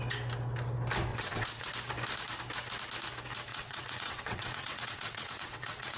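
Smith Corona Coronet Automatic 12 electric typewriter being typed on fast: its motor hums steadily, and about a second and a half in a rapid run of typebar strikes on the platen begins, several a second.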